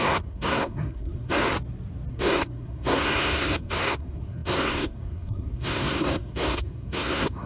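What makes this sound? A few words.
airbrush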